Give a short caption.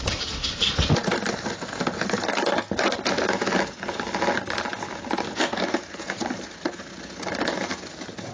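Bristle brush scrubbing plastic cordless drill housing parts in soapy water in a plastic tub: rapid back-and-forth strokes with wet swishing.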